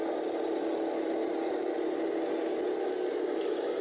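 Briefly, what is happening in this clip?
Tamiya 1/16 radio-controlled Centurion tank driving, with a steady mechanical hum from the model as it runs.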